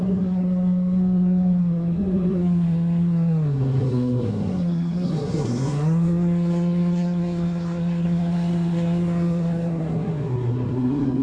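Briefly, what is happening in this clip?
Sports cars' engines as the cars drive slowly past one after another, revving with pitch rising and falling.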